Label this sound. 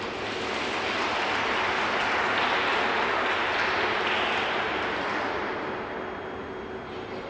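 applause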